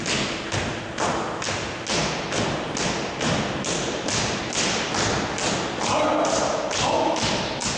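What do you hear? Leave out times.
Marching footsteps of a color guard in unison.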